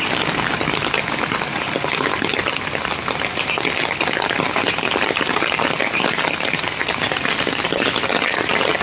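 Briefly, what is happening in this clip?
Heavy rain falling: a dense, steady patter of drops.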